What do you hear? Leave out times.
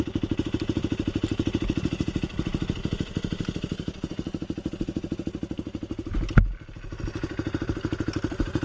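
Dirt bike engine idling steadily.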